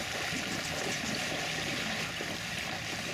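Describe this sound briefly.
Waders sloshing through shallow marsh water with each step: a steady splashing.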